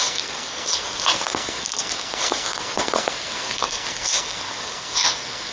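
An 11-week-old pit bull–shepherd mix puppy licking and nibbling at skin close to the microphone: scattered wet mouth clicks and smacks, with a quick cluster about two and a half seconds in, between a few short breathy puffs.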